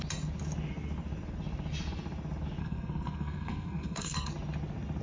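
Stainless steel tongs clicking and tapping against a ceramic bowl and plate while pieces of syrup-soaked fried bread are moved: a few light clinks, with a small cluster a little past four seconds, over a low steady hum.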